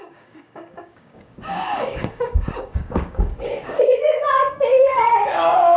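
People laughing and talking excitedly over one another. It is quiet for the first second or so, then the voices and laughter get loud.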